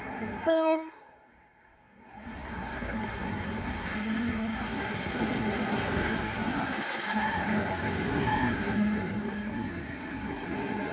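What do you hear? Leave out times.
Freight train hauled by VL-class diesel locomotives running through a station.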